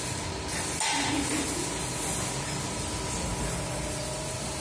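Steady workshop background hiss and hum, with one sharp knock about a second in.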